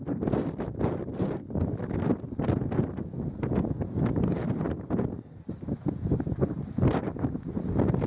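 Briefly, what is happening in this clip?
Strong, gusty wind buffeting the camera's microphone. It makes a continuous low rumble that keeps swelling and dropping.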